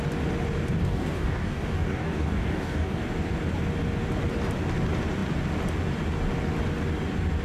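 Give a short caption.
Steady low rumble and hum inside the cabin of a Boeing 787-8 airliner on the ground after landing.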